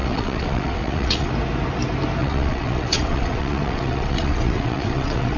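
Close-up chewing of sauce-covered fried chicken, with mouth sounds and a few sharp clicks, two of them standing out about a second in and about three seconds in, over a steady low hum.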